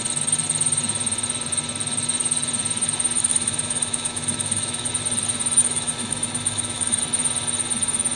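Small bench lathe running steadily, its motor and spindle humming as the chuck turns a stainless steel ball handle against the revolving centre. The machinist doesn't like how it sounds while it wobbles, and wonders whether something is unlocked.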